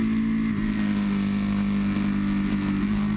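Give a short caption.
Aprilia sport motorcycle's engine heard from on board under hard riding.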